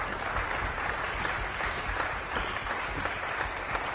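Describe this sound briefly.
Applause from a concert-hall audience.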